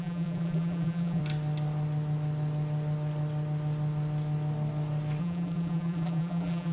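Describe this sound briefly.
A steady low hum with a stack of overtones runs throughout, with a few faint, light clicks of a wire terminal and small parts being handled and fitted onto an electrical terminal post.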